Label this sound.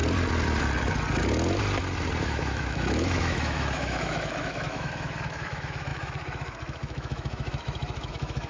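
motorcycle engine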